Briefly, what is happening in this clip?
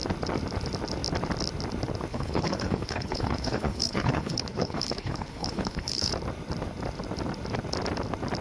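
Wind rushing over the microphone of a camera on a road bicycle ridden fast, with tyre noise on asphalt underneath; the wind rises and falls in gusts.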